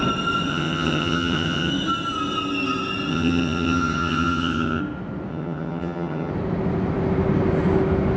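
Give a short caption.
New York City subway trains rumbling through an underground station.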